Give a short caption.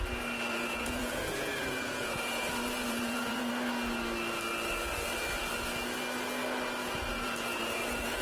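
ProTeam upright commercial vacuum cleaner running steadily with a high motor whine as it is pushed back and forth, pre-vacuuming a soiled carpet.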